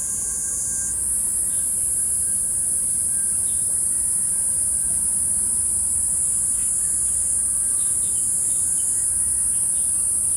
忠烈祠, Hualien City - Birds and insects
in the Park, Birds and insects
Zoom H2n MS+XY
Hualien County, Taiwan, 29 August, ~07:00